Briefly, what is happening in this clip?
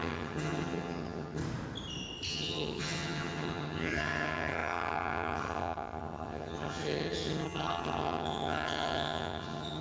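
Volleyball rally in a large, echoing gym: the ball is struck by hands and thuds on the wooden floor several times, with players' voices between the hits.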